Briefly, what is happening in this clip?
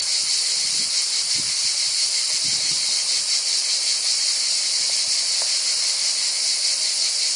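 A dense chorus of cicadas buzzing steadily: a shrill, unbroken hiss with a fast pulsing texture.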